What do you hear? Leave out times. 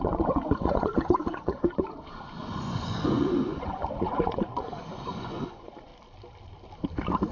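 Scuba diver breathing through a regulator, heard underwater.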